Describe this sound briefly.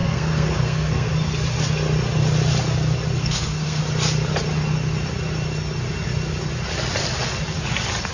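A steady low mechanical hum, like an engine running, with a few faint clicks scattered through it.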